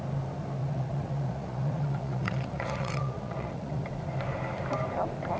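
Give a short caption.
Steady low mechanical hum on the boat.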